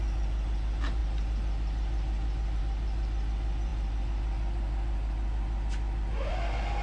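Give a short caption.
RAM 5500 truck engine idling steadily, while the HOST Mammoth truck camper's electric jacks whine in bursts as they raise the camper.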